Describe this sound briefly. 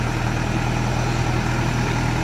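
Diesel engine of a mobile boat travel hoist running steadily as it carries and lowers a boat in its slings.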